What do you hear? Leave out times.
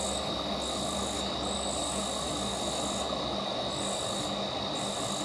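Night insects calling steadily, crickets most likely: one unbroken high trill.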